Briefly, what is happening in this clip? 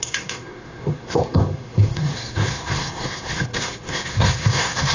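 A couple of short spray bursts from an aerosol can.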